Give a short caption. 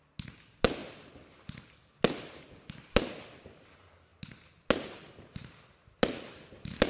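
Jorge 'Imagine' 19-shot firework cake firing.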